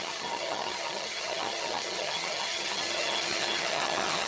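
Electric hand mixer running steadily, its beaters whipping cream in a glass bowl, growing slightly louder over the few seconds.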